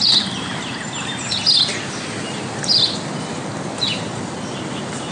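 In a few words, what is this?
bird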